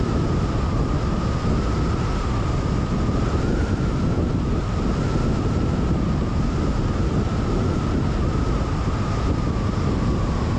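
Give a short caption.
Steady road and tyre noise of a car driving at speed, with a thin whine held at about one pitch over it.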